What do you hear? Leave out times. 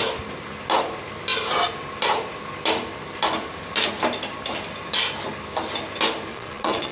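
Metal spatula scraping and knocking against a large aluminium pot as cooked rice is stirred into egg masala for egg fried rice.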